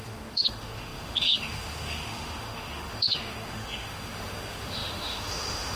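Small birds chirping: scattered short, sharp chirps, three louder ones about one, two and nearly three and a half seconds in, over a steady low background rumble.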